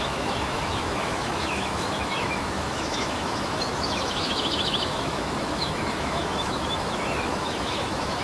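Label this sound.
songbird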